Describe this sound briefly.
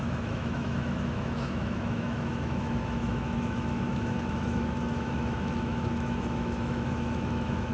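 A steady mechanical drone with a constant low hum.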